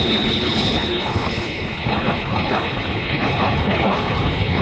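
Indian Railways passenger train passing close by, its electric locomotive and then the coaches rolling past. A steady rumble with repeated clacks of the wheels over rail joints.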